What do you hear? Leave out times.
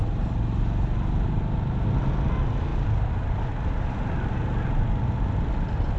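Steady road-vehicle traffic noise with a continuous deep rumble.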